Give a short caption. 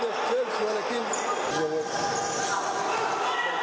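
Futsal match on a hardwood indoor court: repeated sharp knocks of the ball being kicked and bouncing on the floor, short squeaks of players' shoes and raised players' voices, echoing in a large hall.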